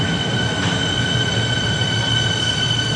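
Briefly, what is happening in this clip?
Siemens Nexas electric suburban train pulling into an underground platform and braking to a stop.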